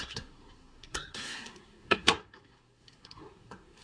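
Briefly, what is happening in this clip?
Chef's knife slicing a Korean leek (daepa) on a wooden cutting board.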